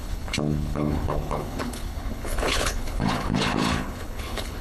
Sound effects > Objects / House appliances
Junkyard Foley and FX Percs (Metal, Clanks, Scrapes, Bangs, Scrap, and Machines) 110
Smash, scrape, garbage, waste, Machine, Perc, Bang, Clank, Atmosphere, Ambience, rattle